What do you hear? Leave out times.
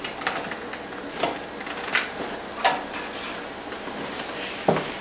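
Cash machine keypad buttons being pressed.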